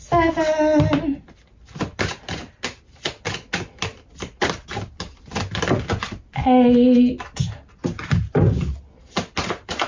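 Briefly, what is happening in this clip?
Tarot cards being counted out and dealt from the deck onto a cloth-covered table: a run of quick, irregular card clicks and snaps.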